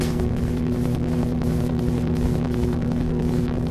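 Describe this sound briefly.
Experimental drone from an electric guitar run through effects pedals.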